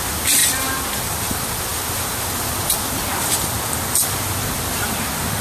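Steady low outdoor rumble with four sharp clicks spread through it.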